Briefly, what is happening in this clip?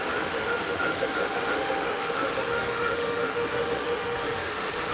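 O gauge model trains running on three-rail track: a steady whir of their motors and wheels rolling over the rails, with a held hum underneath.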